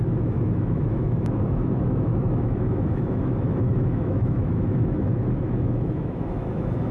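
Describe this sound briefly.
Car cabin road and engine noise while driving at highway speed, heard from inside the car.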